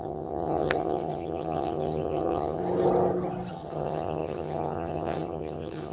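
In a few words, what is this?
aircraft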